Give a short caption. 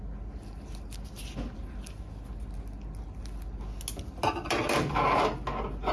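Metal surgical instruments, a needle holder and scissors, clicking and clinking as they are handled while a suture is tied on a rubber training model, together with glove rustle.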